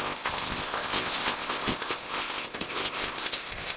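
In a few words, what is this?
chicken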